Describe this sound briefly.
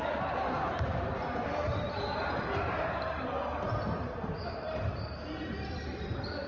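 Basketball game on a hardwood gym floor: the ball bouncing amid indistinct calling voices of players and spectators, echoing in the large gym.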